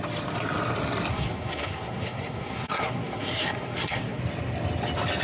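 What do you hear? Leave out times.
Irregular light knocks, clinks and scraping as rubber hydraulic hoses are pulled through an RV's underside and handled against the metal frame and exhaust pipes.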